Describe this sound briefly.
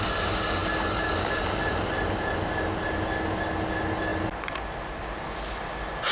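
Light-engine convoy of Class 57 and Class 66 diesel locomotives running past and pulling away, the engine and rail noise fading as they go.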